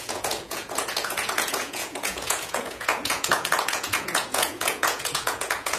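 Rapid, irregular tapping, many sharp taps a second, starting suddenly.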